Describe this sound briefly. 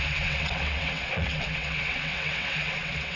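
Water rushing and spraying through a yacht's cabin as the boat rolls in a capsize, with loose gear clattering and knocking against the fittings.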